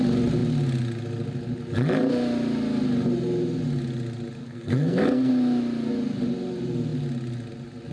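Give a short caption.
Dodge Charger Scat Pack's 392 Hemi 6.4-litre V8 exhaust: the engine fires up and settles into a steady idle.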